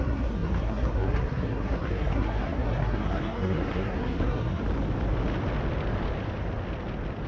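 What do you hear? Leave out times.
ARO off-road vehicle's engine running steadily while it drives along the beach, a low hum under heavy rushing wind noise.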